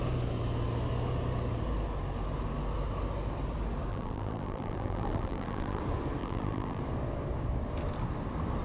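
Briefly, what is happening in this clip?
Steady road traffic noise heard from a moving bicycle.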